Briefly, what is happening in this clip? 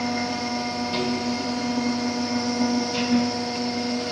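Exhaust-pipe roll-forming machine running, its motor-driven rollers giving a steady hum as they curl a stainless steel sheet into a tube.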